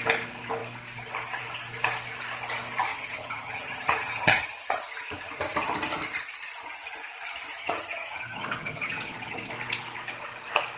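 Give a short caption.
Milkfish frying in hot oil in a pan: a steady sizzle with scattered pops and clicks of spattering oil.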